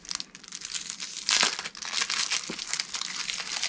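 Cellophane wrapper of a 1985 Topps baseball-card cello pack crinkling and crackling as it is torn open by hand and pulled off the cards, the crackle getting louder about one and a half seconds in.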